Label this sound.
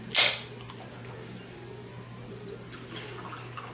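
bottle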